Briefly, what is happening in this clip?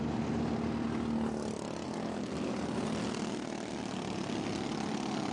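Engines of several mini stock pickup trucks racing around a short oval, a continuous multi-engine drone.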